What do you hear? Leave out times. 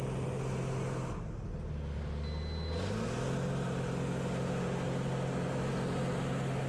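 Pitts Special biplane's piston engine and propeller running steadily at high power, heard from the open cockpit with wind noise.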